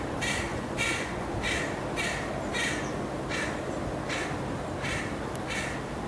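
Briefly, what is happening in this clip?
Juvenile carrion crow begging.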